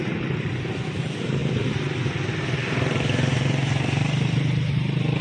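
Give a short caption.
Arriving airliner's engines running.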